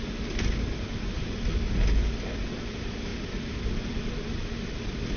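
Low, steady background rumble with a faint swell about two seconds in, and a couple of faint small clicks.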